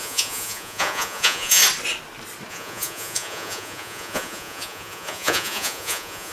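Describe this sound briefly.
Scattered light clinks and clatters of metal kitchen utensils against cookware.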